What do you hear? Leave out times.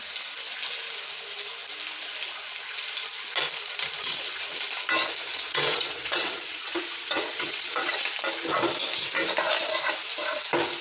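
Pigeon meat and potatoes frying in a metal kadai, sizzling steadily while a wooden spatula stirs and scrapes them, knocking against the pan again and again.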